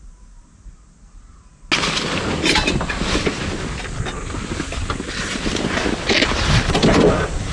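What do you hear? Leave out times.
Camping gear being unloaded from a minivan's open sliding side door.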